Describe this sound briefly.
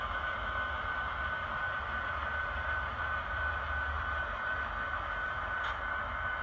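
HO scale model diesel locomotive (Kato SD70MAC) running slowly along the track: a steady motor whine over a low hum from the wheels on the rails.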